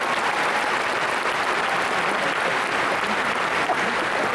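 Large audience applauding steadily in a big arena hall, a dense even crackle of many hands clapping at the end of a speech.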